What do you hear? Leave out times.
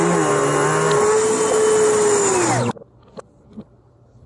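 Hoover WindTunnel MAX bagged upright vacuum running loudly with a wavering motor note, played backwards.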